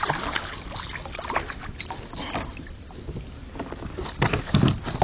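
Handling sounds in a fishing kayak while a hooked bass is fought and brought aboard: scattered clicks, rattles and knocks, with heavier knocks about four seconds in.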